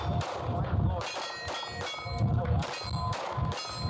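A string of 9mm pistol shots from a Springfield Armory Hellcat Pro, two or three a second, with other guns firing along the line. Steel targets ring after the hits.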